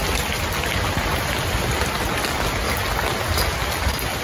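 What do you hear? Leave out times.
Steady rain falling, an even hiss with scattered sharp drop ticks.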